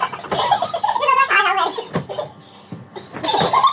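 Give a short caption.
Several men laughing and yelling in bursts, with soft thumps of pillows being swung and landing.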